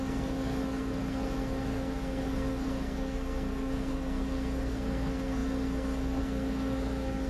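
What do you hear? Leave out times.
Metal lathe running steadily while a tailstock drill bores into a spinning zinc bar, giving an even hum with a clear held tone and no break.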